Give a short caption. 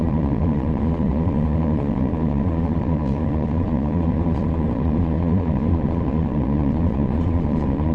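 Rear-cabin sound of a NABI 40-SFW transit bus.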